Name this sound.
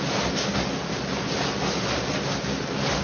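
paint roller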